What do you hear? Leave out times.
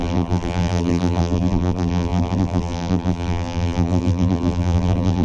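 WAP7 electric locomotive honking as it passes.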